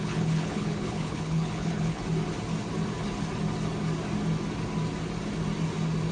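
Small electric coffee roaster running early in a roast: a steady motor and fan hum with a slight throb, over a rushing noise of moving air.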